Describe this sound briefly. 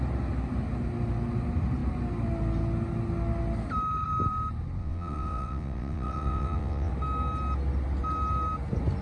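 JCB 3CX backhoe loader's diesel engine running, rising and falling in pitch as the machine drives and works its loader bucket.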